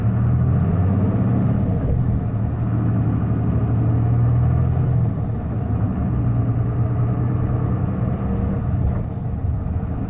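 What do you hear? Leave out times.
Isuzu Erga city bus (PKG-LV234L2) heard from inside while under way.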